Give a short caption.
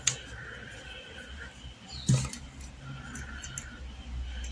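Soft rustling and scattered faint clicks of hands handling a crocheted piece, needle and thread.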